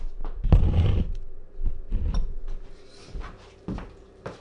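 Thuds and knocks of a heavy air fryer being handled and set down, loudest in the first second, then a few light clicks and quieter handling noise.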